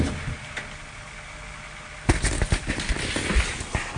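Handling clicks and rubbing as a USB plug is pushed into a computer's USB port. The first two seconds or so are nearly quiet, then a run of small clicks begins, with a sharper click near the end.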